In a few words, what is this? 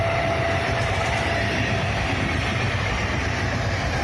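train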